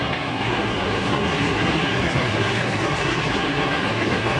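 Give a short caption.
Approaching diesel-hauled freight train sounding its multi-note air horn.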